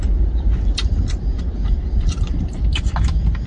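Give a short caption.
A wooden utensil clicking and scraping against a stainless steel lunch tin, with chewing, in scattered sharp clicks over a steady low rumble.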